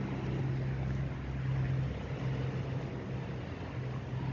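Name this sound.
truck engine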